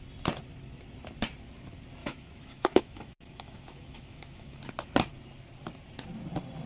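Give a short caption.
Thin plastic food-tray lid being pried and peeled open by hand, giving irregular sharp plastic clicks and snaps over a low steady hum.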